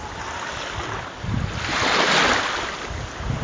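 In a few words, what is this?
sea waves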